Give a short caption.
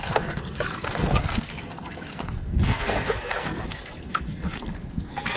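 Hands splashing and sloshing through shallow muddy water and weeds while groping for catfish in the mud, in irregular bursts.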